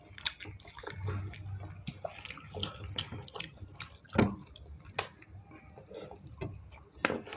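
People eating soft rice-and-lentil khichuri with a spoon and bare fingers: wet mouth and chewing sounds with scattered small clicks of spoon and fingers against the plates. The sharpest clicks come about four and a half seconds in.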